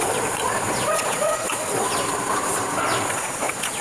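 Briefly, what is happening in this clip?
Close sounds of ripe jackfruit bulbs being pulled from the fibrous core by hand and chewed.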